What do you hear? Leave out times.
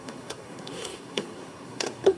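Irregular small clicks and taps of a metal crochet hook and rubber bands against the plastic pegs of a loom-band board, with brief soft scratchy rubbing as bands are pulled over the pegs.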